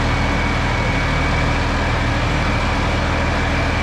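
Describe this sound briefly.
John Deere 4650 tractor's six-cylinder diesel running steadily at idle.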